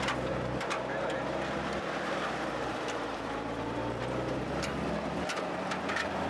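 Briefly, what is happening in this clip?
1948 Willys Jeep's four-cylinder flathead engine running at low speed on a rough trail.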